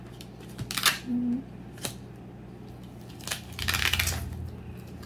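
A woman breathing out heavily twice in mock-tired sighs, the second one low and rumbling on the microphone, with a short closed-mouth hum between them and a couple of light clicks.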